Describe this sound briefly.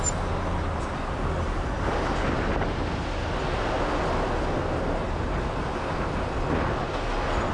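A car driving in city traffic.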